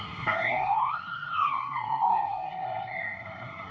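Ambulance siren giving one wail: the pitch climbs quickly for about half a second, holds briefly, then slides slowly down.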